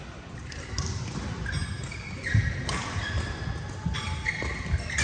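Badminton doubles rally on an indoor court: court shoes squeak briefly on the floor several times, feet thud, and sharp clicks come from rackets striking the shuttlecock.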